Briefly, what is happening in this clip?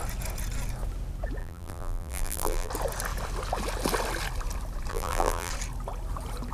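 A hooked bass splashing at the water's surface as it is reeled in to the bank, with scattered clicks and scrapes from the rod, reel and handling of the fish.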